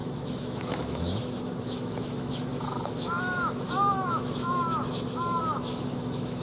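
A crow cawing four times in a row, each caw rising and falling in pitch, over many short high chirps and a steady low hum.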